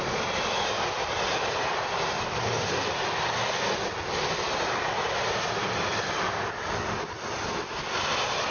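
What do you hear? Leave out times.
Container freight train hauled by a DB Class 189 electric locomotive approaching and passing close by at speed.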